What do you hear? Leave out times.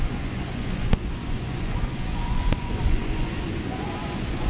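Wind buffeting the microphone as a steady low rumble.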